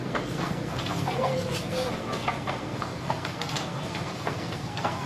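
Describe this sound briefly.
Caged chickens: irregular light ticks and taps, with a few soft clucks.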